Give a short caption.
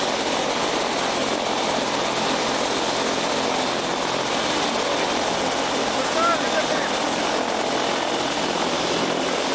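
Helicopter running on the ground close by, a steady rotor and engine noise with a high turbine whine.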